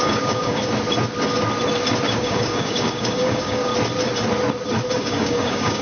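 Steam locomotive Pennsylvania Railroad 643 rolling along the track, heard from inside its cab: a steady running rumble with irregular clicks of the wheels over rail joints and a steady high ringing tone on top.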